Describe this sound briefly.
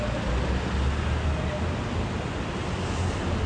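City road traffic: vehicles running past in a steady rumble, with faint engine tones sliding in pitch as they pass.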